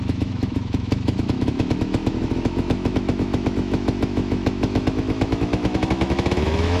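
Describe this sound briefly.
Trials motorcycle engine running at low revs.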